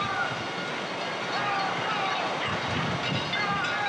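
Herd of horses galloping: a dull drumming of hooves under a steady rushing noise, with a few faint high sliding calls.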